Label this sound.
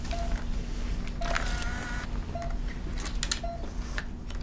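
patient monitor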